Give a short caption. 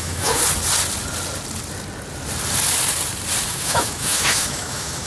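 Dry grass and straw rustling in irregular bursts as hands push and rummage through a grass clump.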